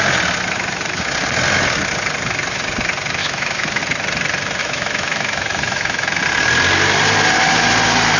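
Mitsubishi Delica Space Gear van's diesel engine running as the van drives slowly up to and past, growing louder near the end as it comes close.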